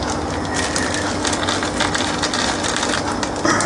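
Beer wort at a rolling boil in a stainless steel kettle, a steady boiling noise, with faint crackles of a clear plastic bag of hops being handled and opened over it.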